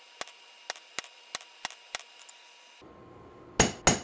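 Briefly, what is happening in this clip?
A hammer striking a small chisel held against a mild-steel tong jaw on the anvil, cutting grooves so the jaws can grip round and square stock.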